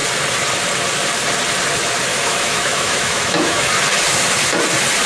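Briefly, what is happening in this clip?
Fish balls and bamboo shoot strips sizzling in a hot wok of sauce while being stirred and tossed with a wooden spatula: a steady frying hiss, with three knocks of the spatula against the pan.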